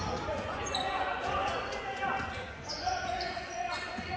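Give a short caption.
Basketball game in a gym: a ball bouncing on the hardwood court and sneakers squeaking, under a steady mix of voices and shouts from spectators and players that echoes through the hall.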